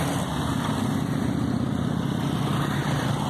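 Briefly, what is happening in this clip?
Many motorcycles riding past one after another at low speed, their engines a steady mixed rumble at low revs.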